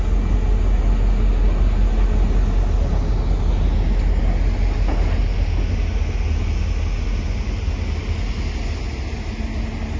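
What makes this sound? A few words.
train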